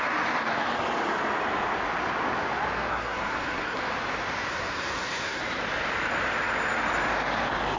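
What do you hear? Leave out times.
Street traffic: cars passing one after another.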